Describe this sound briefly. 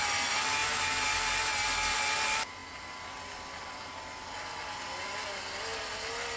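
Small electric motors in a Lego Technic crane running through plastic gear trains, giving a steady whine. The pitch jumps to a new level several times.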